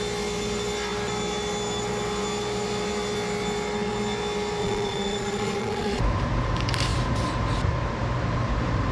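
Ridgid table saw running and ripping a sheet of 3/4-inch oak plywood: a steady motor-and-blade whine under the noise of the cut. About six seconds in, the sound shifts abruptly to a lower, heavier tone, then snaps back about three seconds later.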